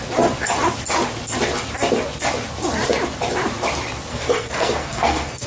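Newborn Samoyed puppies, under two weeks old, whimpering in short, irregular squeaks, thinning out midway and coming more often again near the end.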